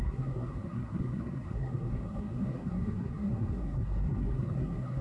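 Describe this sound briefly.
Low, steady rumble of road traffic on the roads far below, muffled through a closed window.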